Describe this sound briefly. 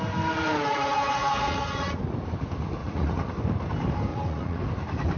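Horn of an ALCO-engined WDM-3A diesel locomotive sounding one long blast as it passes close by at speed.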